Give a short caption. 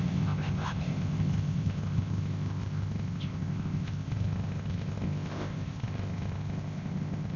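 Steady drone of motor scooter engines, heard from aboard one of a group of scooters riding together, with voices heard at times.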